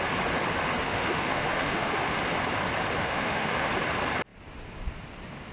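Steady rushing hiss of running water, cutting off abruptly about four seconds in and leaving a quieter, even hiss.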